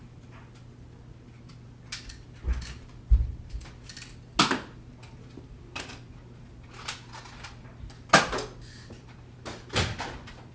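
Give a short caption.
Irregular sharp clicks and knocks, some in quick runs of several, over a faint steady low hum.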